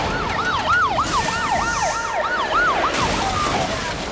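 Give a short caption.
Several police car sirens wail over one another, their pitch rising and falling quickly, with traffic noise underneath.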